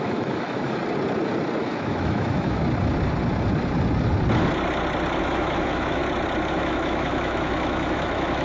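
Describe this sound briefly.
Diesel engine of a tracked rice-field tractor idling steadily, a loud continuous rumble and clatter.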